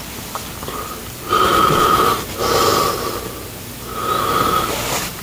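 A man breathing hard through pursed lips against the burn of a freshly eaten Carolina Reaper pepper. There are three faint, drawn-out breaths, each with a slight whistle, the first about one and a half seconds in.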